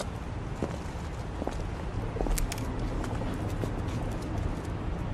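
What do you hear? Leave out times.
Footsteps on stone paving with scattered light clicks, over a steady low outdoor rumble.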